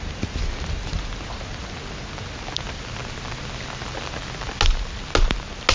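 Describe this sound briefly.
A wooden baton striking the spine of a Fallkniven F1 fixed-blade knife to drive it into a small log.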